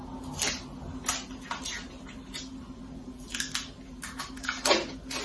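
Plastic cling film being handled and pulled off its roll: a series of short crackles and clicks, the loudest about four and a half seconds in, over a faint steady hum.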